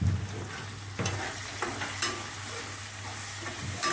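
Perforated metal skimmer stirring potatoes and ground spices in a metal kadhai while the masala sizzles. The spoon knocks and scrapes against the pan several times, and a couple of the knocks ring briefly.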